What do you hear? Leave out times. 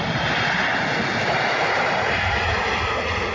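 Boeing 777-300ER's GE90 engines in reverse thrust on the landing rollout.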